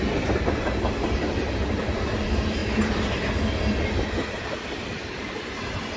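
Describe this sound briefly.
Freight train's covered hopper and tank cars rolling past, steel wheels rumbling and clicking over the rail joints.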